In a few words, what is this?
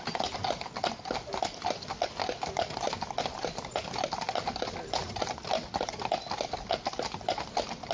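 horse hooves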